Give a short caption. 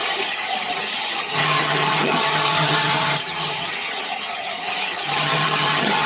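Table saw running and cutting a plywood sheet.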